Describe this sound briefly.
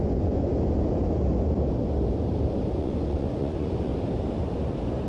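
Steady, deep rushing of creek water pouring over a low dam spillway and running past in the current.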